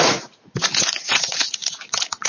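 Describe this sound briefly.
Packaging torn open by hand: a trading-card box is opened and its foil pack wrapper is ripped and crinkled.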